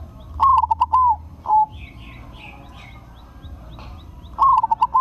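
Crossbred zebra dove (perkutut) cooing: two loud phrases of quick, stuttering notes, one about a second in and one near the end. Small birds chirp faintly in the background.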